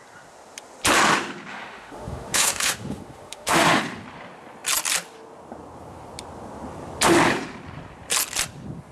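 Browning BPS 12-gauge pump-action shotgun firing four shots, roughly three seconds apart, each shot followed by the sharp double clack of the pump being worked back and forward.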